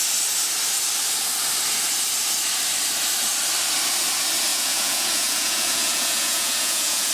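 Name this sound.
steam locomotive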